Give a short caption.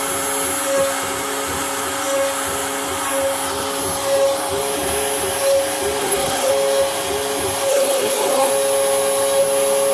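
A DIY CNC router cutting into a wooden board. Its spindle motor runs steadily with a thin high whine, while lower motor tones rise and fall in pitch as the axes change speed and direction.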